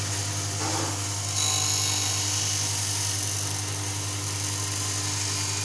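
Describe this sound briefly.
Supore LE-520 automatic lens edger grinding the edge of a spectacle lens.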